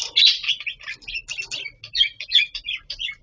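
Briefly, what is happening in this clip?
Budgerigars chirping and warbling in rapid, high-pitched chatter, with a few brief pauses.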